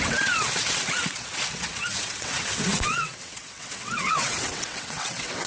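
Coonhounds fighting a caught raccoon in leaf litter: a few short, high, arching cries and yelps over scuffling, with a knock about two and a half seconds in and a sharp click near the end.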